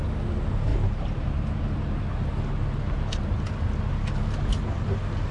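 Steady low engine rumble with a few faint ticks about halfway through.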